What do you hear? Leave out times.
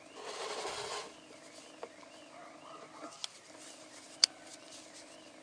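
Gloved fingers handling a small plastic bottle cap.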